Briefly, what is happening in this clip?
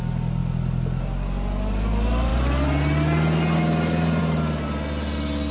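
Off-road 4x4's engine pulling hard on a steep, slippery climb.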